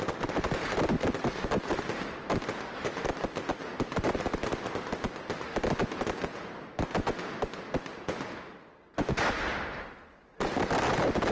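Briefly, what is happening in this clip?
Fireworks going off at close range: a dense, rapid crackle of many small bangs that keeps up with little pause.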